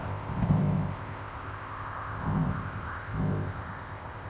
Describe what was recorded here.
the city, the country & me: may 8, 2011